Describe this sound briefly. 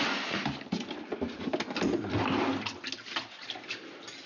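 Water gurgling and splashing in a clogged kitchen sink in irregular bursts, mixed with sharp knocks and quieter gaps between bouts.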